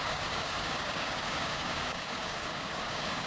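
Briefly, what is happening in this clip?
Shallow rocky stream running over a riffle: a steady rush of water.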